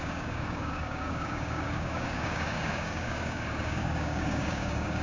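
UAZ-452 'Bukhanka' van's engine running steadily at low revs as the van wades through deep floodwater, with water washing around it; it grows a little louder as the van comes closer.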